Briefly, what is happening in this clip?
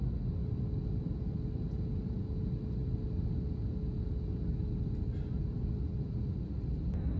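Steady low cabin rumble of an Airbus A321-231 jet airliner with its IAE V2500 engines during landing.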